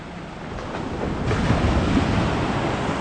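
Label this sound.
ocean waves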